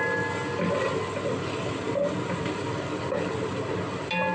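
Chopped onion and garlic sizzling in hot oil in a metal pot while a wooden spatula stirs them, knocking against the pot now and then; a few of the knocks leave a short metallic ring.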